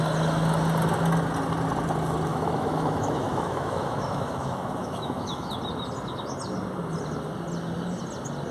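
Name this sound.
vehicle engine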